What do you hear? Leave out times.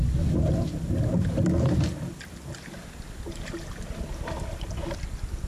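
Water sloshing and splashing as a hunter wades in shallow water, over a low rumble.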